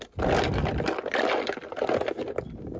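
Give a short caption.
Glass and plastic makeup bottles, tubes and compacts clattering and knocking together as a hand rummages through a crowded drawer.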